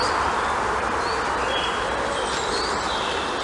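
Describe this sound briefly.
Woodland birds chirping in short repeated notes over a steady background rush.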